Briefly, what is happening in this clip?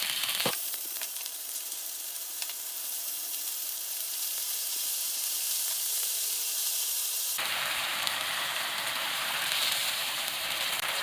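Chopped spring onion and garlic sizzling in hot oil in a nonstick pan, with a wooden spoon clicking and scraping as it stirs them. Later, a steady sizzle as the oyster-sauce mixture boils in the pan.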